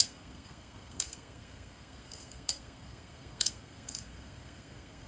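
A few faint clicks, roughly a second apart, from the top rotor of a Think Gizmos Gyro Zoomer mini RC helicopter turned by hand: it moves, sticks and clicks, which the owner puts down to a split in the little pinion gear jamming as it goes round.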